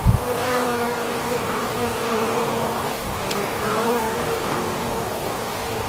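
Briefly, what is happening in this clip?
Honeybees buzzing in flight at a hive entrance, a steady hum whose pitch rises and falls as single bees fly past close.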